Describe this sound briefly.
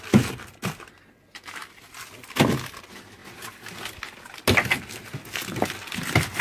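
Frozen fish fillets in plastic freezer bags being packed into a plastic cooler box: bags rustling, and several separate knocks as the hard frozen packs hit each other and the cooler walls.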